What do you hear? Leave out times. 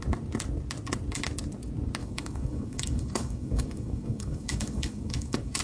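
Wood fire of split logs and green conifer boughs crackling in a steel fire ring: irregular sharp pops and snaps.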